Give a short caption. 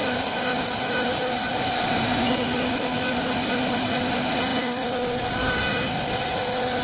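A CNC wood-carving router running steadily: a constant machine hum with a noisy cutting sound over it.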